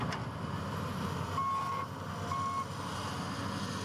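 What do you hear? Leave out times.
John Deere 330C LC tracked excavator's diesel engine running steadily under load as it digs into a dirt mound.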